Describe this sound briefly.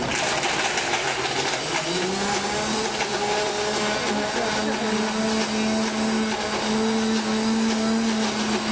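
Countertop blender blending frozen fruit and milk into a smoothie, with no ice added, while its tamper is pushed down into the jar.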